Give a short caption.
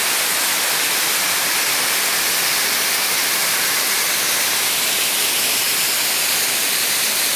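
Small waterfall splashing in thin streams down a rock face into a shallow pool: a steady, even rushing hiss.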